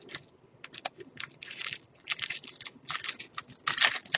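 Crinkling and tearing of a hockey card pack wrapper being opened by hand, in quick irregular bursts from about a second in.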